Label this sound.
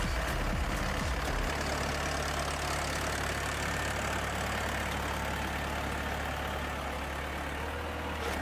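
tractor engine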